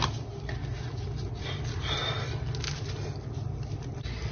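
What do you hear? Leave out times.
Soft crinkling and rustling of plastic wrap and a foam meat tray as gloved hands handle raw chicken breasts, with scattered light clicks over a steady low hum.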